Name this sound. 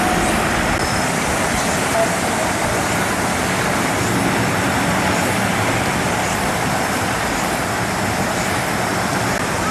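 ambient noise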